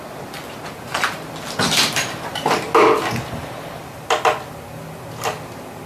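Scattered gunfire: several separate sharp shots at irregular spacing, the loudest about two and a half seconds in, with a faint low rumble near the end.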